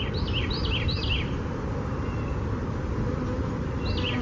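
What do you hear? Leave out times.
Honeybees buzzing around an open hive, a steady hum.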